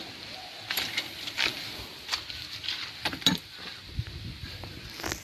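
Scattered, irregular light clicks and taps, with a dull low thump a little past the middle.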